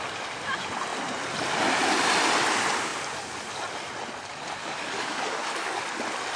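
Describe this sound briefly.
Small waves washing onto a shallow beach.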